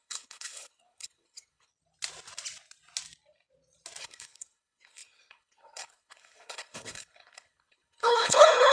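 Scattered crunching and scraping of moist garden soil as a seedling is dug out by hand with its root ball. About seven and a half seconds in, a rooster starts crowing loudly.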